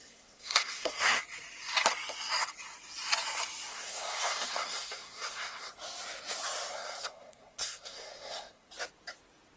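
Paper pages of a coloring book being turned and smoothed flat by hand: soft rustling and brushing of paper, with a few short clicks near the end.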